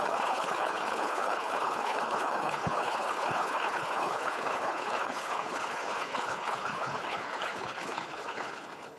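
Large auditorium audience applauding: steady dense clapping that dies away near the end.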